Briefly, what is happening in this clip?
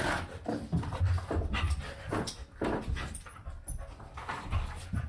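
A dog panting and whimpering, mixed with the rattle and swish of a hand duster slapping wooden window blinds.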